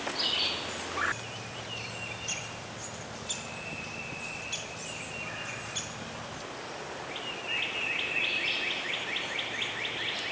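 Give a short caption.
Songbirds singing.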